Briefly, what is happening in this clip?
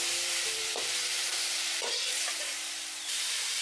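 Beef and lolot leaves sizzling in a hot wok while a metal skimmer scrapes and clanks against the pan.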